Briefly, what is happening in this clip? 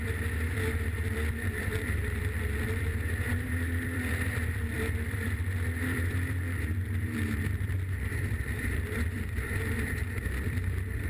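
Streetstock race car's engine running hard at racing speed, heard from inside the cabin: a loud, heavy rumble whose pitch rises and falls repeatedly as the car accelerates and lifts around the laps.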